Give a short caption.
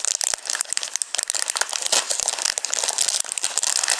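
Clear plastic packaging bag crinkling and crackling continuously as it is handled.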